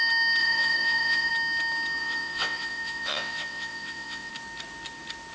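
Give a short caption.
Juba Schatz mantel clock ticking and striking its gong.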